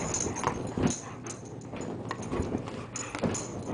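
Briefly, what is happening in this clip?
Basset hound puppy making small play noises and scuffling on the bedding while she snaps at and tugs a rope toy.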